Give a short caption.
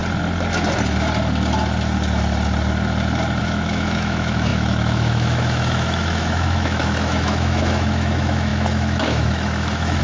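Diesel engine of a heavy earthmoving machine running steadily under working load, its level dipping briefly a few times, with a few sharp knocks scattered through.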